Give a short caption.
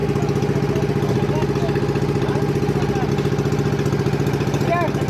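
Small engine of a motorized outrigger boat running steadily at an even speed, with brief faint voices over it now and then.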